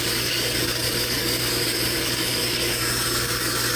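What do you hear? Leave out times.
Handheld micro torch burning with a steady hiss, its flame heating a brass key post on a saxophone body to sweat-solder it back in place.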